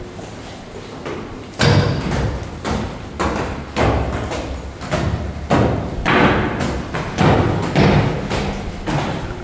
Dpto. Prehistoria y Arqueología - Facultad de Filosofía y Letras, 28049 Madrid, España - Faculty stairs
In this audio you can hear people going up and down the faculty stairs. The materials with which the stairs have been constructed, have made the stairs produce a sound that has become a characteristic sound of this faculty.
Gear:
Zoom h4n
- Cristina Ortiz Casillas
- Erica Arredondo Arosa
- Carlos Segura García
- Daniel Daguerre León